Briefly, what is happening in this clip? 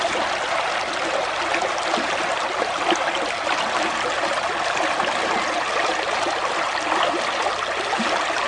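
Shallow creek water running over rocks: a steady rush of flowing water with small splashes.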